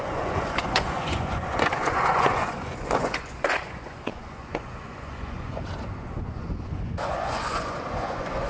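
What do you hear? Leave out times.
Skateboard wheels rolling on pavement, with sharp clacks scattered throughout as the board is popped and landed. The rolling noise changes or drops out at a few points.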